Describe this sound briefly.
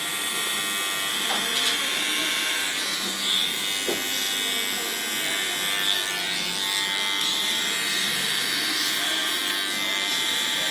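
Electric hair clipper buzzing steadily as it cuts hair close at the nape in a clipper-cut undercut, with a few faint clicks.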